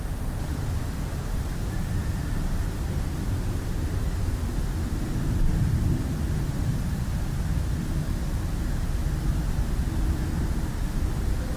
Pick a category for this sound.
Soundscapes > Nature